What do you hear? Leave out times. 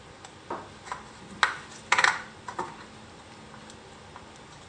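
Scattered light taps and clicks of hard objects being handled on a wooden workbench: a wooden screwdriver handle, a wooden stick and a small glass dish. They come irregularly in two clusters.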